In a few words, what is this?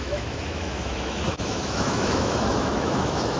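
ocean waves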